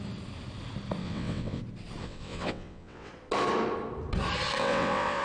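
Steel drywall knife scraping gypsum joint compound along a ceiling joint, faint at first. From about three seconds in come several louder, sharp metal scrapes and knocks as the knife is worked against another tool held below.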